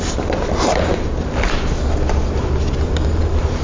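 Light taps and rustles of picture cards being handled and laid down on a mat, a few separate taps in the first half, over a faint steady low hum.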